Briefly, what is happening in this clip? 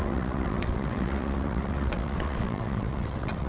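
Street traffic noise: a steady low rumble of road vehicles.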